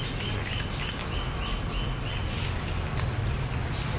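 A small bird chirping a quick run of about eight short, even notes, roughly four a second, then stopping, over a faint low background rumble.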